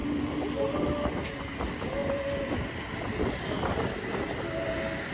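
Line hauler pulling in a longline mainline during haul-back: a steady mechanical rumble with dense clattering and brief squeaks at several pitches.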